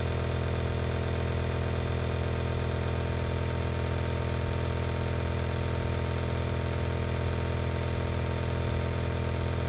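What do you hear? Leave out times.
Compressor nebulizer running: its small piston air compressor gives a steady, unchanging hum with a layer of hiss from the air driven through the nebulizer cup.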